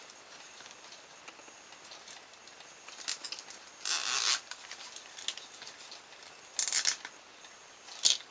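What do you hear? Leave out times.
Nylon cable ties pulled tight through their locking heads: short ratcheting zips at irregular intervals, with light handling noise between them.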